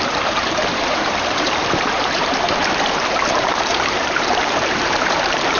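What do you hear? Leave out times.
A small woodland brook running over rocks: a steady rushing and trickling that grows gradually louder.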